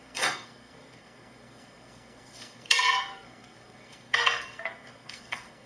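A microwave door opening with a short clunk, then a plate set down inside with a ringing clatter about two and a half seconds in, followed by a few more knocks and clinks as it is pushed into place.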